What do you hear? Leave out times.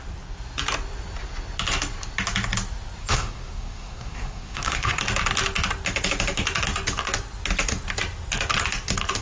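Typing on a computer keyboard.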